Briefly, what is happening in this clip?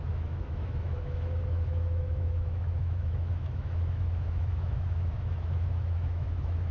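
Pontoon boat cruising.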